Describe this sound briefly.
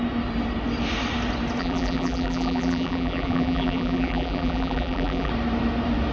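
Distant diesel freight locomotive approaching, heard as a steady low engine drone and hum that slowly grows louder.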